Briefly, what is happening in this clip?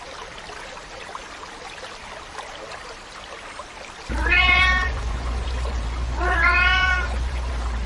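Young tabby cat meowing.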